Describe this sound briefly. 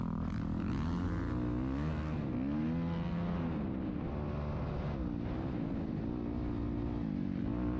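Dirt bike engine heard close up from the rider's own bike as it rides the trail, its pitch repeatedly climbing and dropping as the throttle is worked and the gears change.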